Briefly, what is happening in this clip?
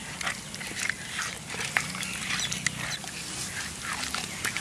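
Hands squelching and squishing raw koi fish (climbing perch) pieces with spices and mustard oil in a clay bowl: a run of irregular short wet squelches and smacks.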